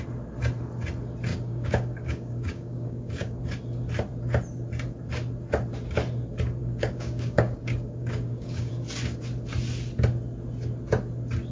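Chef's knife mincing garlic on a cutting board: a quick, uneven run of knocks of the blade on the board, about two to three a second, over a steady low hum. There is a short scraping sound about nine seconds in.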